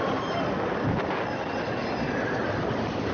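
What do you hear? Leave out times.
Mine-train roller coaster cars of Big Thunder Mountain running fast along the track, a steady loud rumble and rattle of wheels on rail.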